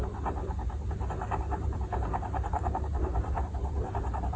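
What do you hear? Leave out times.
Fineliner pen tip scratching on paper in rapid short colouring strokes, a fast, even run of faint scratches.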